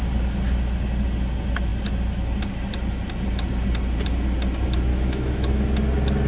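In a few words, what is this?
truck engine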